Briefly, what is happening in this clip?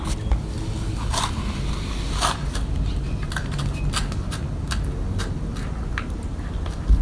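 Two Doberman puppies eating dry dog food from a metal bowl: irregular crunching and clicking of chewing.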